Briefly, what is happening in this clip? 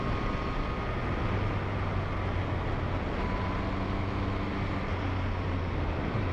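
Yamaha MT-09's three-cylinder engine running on the move, its pitch stepping and sliding up and down with throttle and gear changes, under a heavy rush of wind and road noise.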